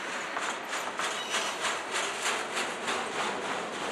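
Freight railcars loaded with steel pipe rolling past, their wheels clacking over rail joints about three times a second through the middle, over a steady rolling rumble and hiss.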